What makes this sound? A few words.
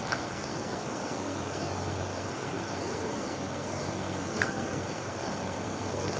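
chirping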